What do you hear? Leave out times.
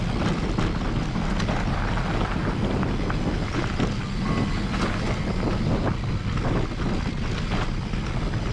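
Wind rushing over the microphone of a mountain biker riding down a trail, a steady low rumble mixed with tyre noise on gravel and small rattles and ticks from the bike.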